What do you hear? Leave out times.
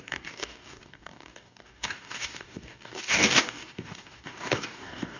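Cardboard shipping box being torn open by hand: a string of irregular rips and crinkles.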